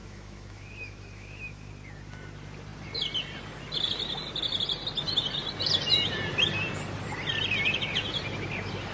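Small birds chirping and twittering over a low steady hum. A few faint chirps come about half a second in, and the chirping grows dense from about two and a half seconds in.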